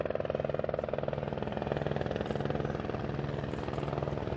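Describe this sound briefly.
Aircraft engines running steadily: a continuous loud drone with a low hum that pulses slowly and regularly.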